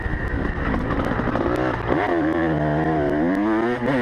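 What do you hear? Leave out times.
Motocross bike engine heard from a camera mounted on the bike itself, running hard around a dirt track. Its pitch climbs and drops again and again as the throttle is opened and closed through the corners and straights.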